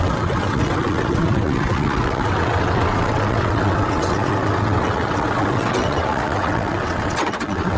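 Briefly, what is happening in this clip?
Kubota MU4501 tractor's four-cylinder diesel engine running steadily under load as it pulls a stone-weighted frame leveller through tilled soil, heard close up from the driver's seat.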